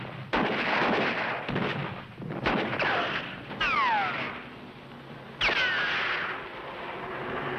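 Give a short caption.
A battle soundtrack of gunfire and explosions, several of them preceded by the falling whistle of incoming shells.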